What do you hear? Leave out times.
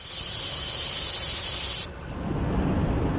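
Wind and road noise from a vehicle driving.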